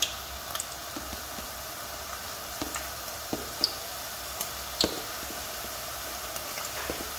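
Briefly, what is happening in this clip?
Small pieces of namak pare dough deep-frying in hot oil: a faint steady sizzle with scattered sharp pops and crackles.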